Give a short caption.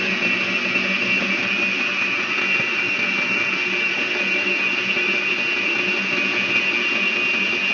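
Britânia BBP515 500-watt planetary stand mixer running under load, its flat beater kneading soft panettone dough in the glass bowl.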